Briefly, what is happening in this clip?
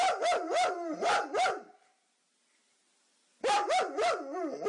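German Shepherd barking in three bursts of quick, yowling barks. The last burst trails off in a falling whine.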